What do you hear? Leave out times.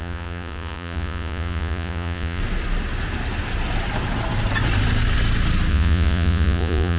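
Town-street traffic.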